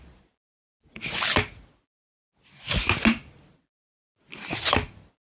Sound effects > Objects / House appliances
Tripod Leg Unlock/Extend C
Extending and retracting a tripod. Recorded with a Zoom H2n, using only the mid microphone (single cardioid condenser)
camera, extend, lock, monopod, protract, retract, selfie, selfiestick, stick, tripod, unlock